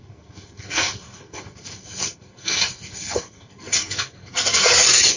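Short, irregular scraping and rustling handling noises, about one a second, with a longer, louder rustle about four and a half seconds in.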